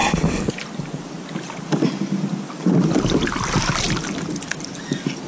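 Water splashing with a few knocks as a hooked largemouth bass is brought alongside a kayak and scooped up in a landing net, water pouring off the net.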